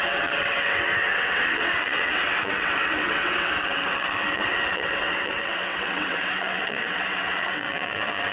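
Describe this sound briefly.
PureClean robot vacuum running across carpet: a steady whirring hiss from its fan and brushes with a steady hum under it, and a few light clicks along the way.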